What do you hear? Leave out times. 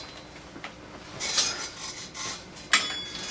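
Handling noises from small tools and parts on a repair bench: rustling and scraping with light clinks.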